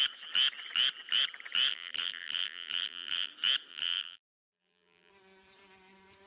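A fast run of about eleven loud, raspy, frog-like croaks, close to three a second, cut off about four seconds in, followed by a fainter steady low hum.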